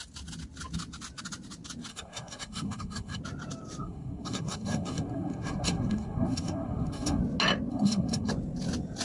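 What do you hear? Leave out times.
Dishes and cutlery clinking and clattering.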